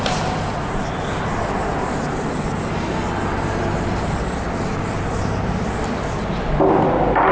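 Hand-writing strokes scratching and rubbing on a writing surface, a quick uneven run of short scrapes. Near the end two louder, short pitched sounds cut in.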